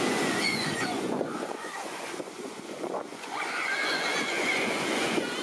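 Surf breaking on a beach, with wind buffeting the microphone, making a steady rushing noise. A faint wavering high-pitched tone rises above it briefly about half a second in and again for the last two seconds.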